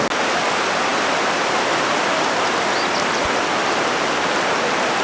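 Fast-flowing river floodwater rushing steadily across and along a highway, an even rushing noise.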